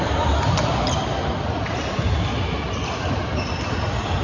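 Badminton rally: sharp racket hits on the shuttlecock, the clearest about a second in, and shoes on the wooden court, over the steady echoing din of a large sports hall.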